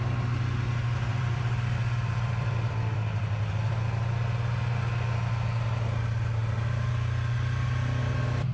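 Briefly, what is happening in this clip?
Snowmobile engine running steadily under way along a snow trail, with a strong low drone. Its note steps up and down abruptly a few times.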